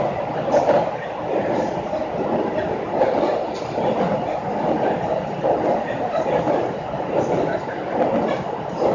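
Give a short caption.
Passenger train running, heard from inside the carriage: a steady rumble of wheels on the rails.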